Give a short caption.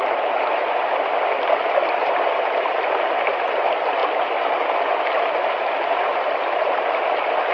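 Shallow stream running over rocks, a steady babble and rush of water.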